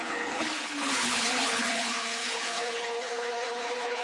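Single-seater formula race car's engine at high revs passing close by: its pitch drops about a second in with a loud rush, then it runs on steadily as the car climbs away.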